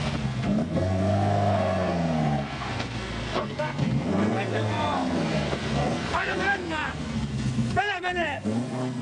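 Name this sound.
car engine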